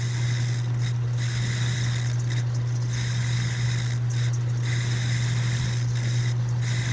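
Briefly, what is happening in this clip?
Metal lathe running, its motor giving a steady low hum while a lathe tool turns down a round metal bar, the cutting adding a hiss and a thin whistle that start and stop as the tool feeds in and out.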